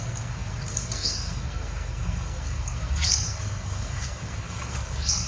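Short, high-pitched animal chirps, each rising quickly in pitch, repeated about every two seconds, over a low steady rumble.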